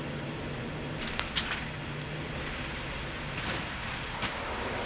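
Cockpit noise of a turboprop airliner at touchdown and on the landing roll: a steady low drone of engines and propellers with a rush of air, and a few faint clicks about one and a half seconds in.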